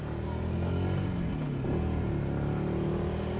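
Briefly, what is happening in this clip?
Yamaha MT motorcycle engine running on the move.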